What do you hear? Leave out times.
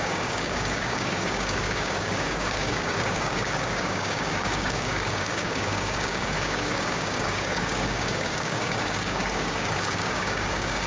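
Steady hiss and patter of water falling onto a pond's surface.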